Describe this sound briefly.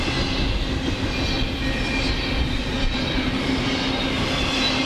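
Double-stack intermodal container train passing close by at speed: steel wheels rolling on the rail in a steady loud wash with a low hum, broken by irregular clickety-clack knocks from the wheelsets.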